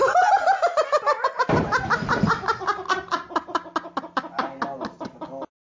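A person laughing hard in a long run of quick laughs that slowly fall in pitch and fade, cutting off suddenly near the end. A dull thump comes about one and a half seconds in.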